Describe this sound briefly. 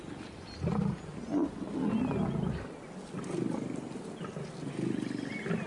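Male lions growling over a freshly killed buffalo calf as they maul and feed on it: a string of low, irregular growls.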